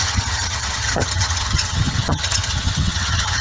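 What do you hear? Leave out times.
Hornby clockwork tinplate train running on the track: the wound-up motor whirring and the wheels rattling, with a few sharp clicks. Gusts of wind rumble on the microphone.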